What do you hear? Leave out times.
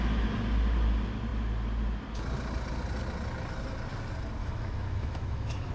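City street traffic: motor vehicles passing over a steady low rumble.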